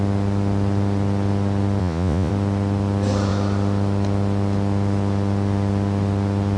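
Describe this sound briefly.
Steady electrical mains hum in the sound system's feed.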